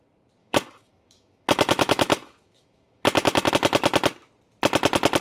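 Planet Eclipse 180R compressed-air paintball marker firing: two single shots, then three rapid ramping bursts of about a dozen shots a second, each burst longer than the last.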